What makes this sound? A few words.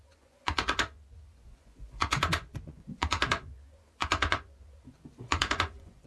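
hand saw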